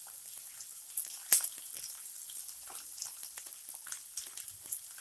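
Chopped onion, green chilli, ginger and garlic sizzling in hot oil in a wok, crackling and popping as a wooden spatula stirs them. One sharp click stands out about one and a half seconds in.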